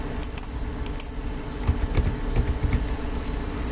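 Several sharp, irregular clicks from computer controls at a desk, over a low steady hum.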